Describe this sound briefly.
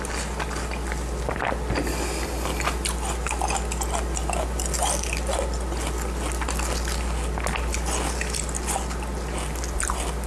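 Close-up mouth sounds of a person biting and chewing juicy watermelon chunks from watermelon punch: wet crunches, smacking and slurping, with a few louder bites scattered through. A steady low hum runs underneath.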